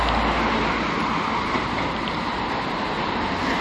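Steady city-street traffic noise, with a deeper rumble during the first second.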